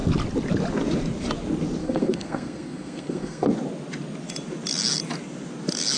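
Handling noise aboard a plastic fishing kayak: rustling, small clicks, and one sharp thump against the hull a little past halfway, followed by two short hisses.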